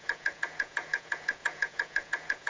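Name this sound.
clock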